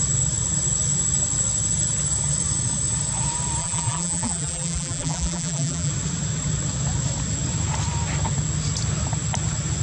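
Outdoor ambience: a steady, high-pitched insect drone over a low steady hum, with a few faint short chirps and a sharp click near the end.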